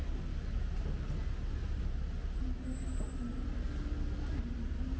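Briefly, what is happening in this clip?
Busy city street ambience: a steady rumble of road traffic with people talking nearby.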